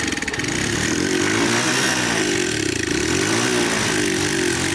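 Small single-cylinder motorcycle engine being revved, its pitch rising and falling again and again, about once a second.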